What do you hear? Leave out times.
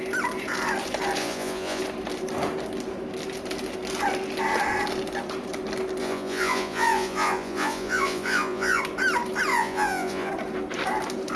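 Six-week-old Cavalier King Charles Spaniel puppies whining, a run of short, high cries that fall in pitch, coming in clusters with brief pauses between.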